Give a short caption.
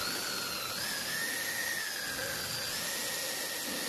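A small end mill spinning in a metal lathe, cutting a slot in a steel air-rifle tube.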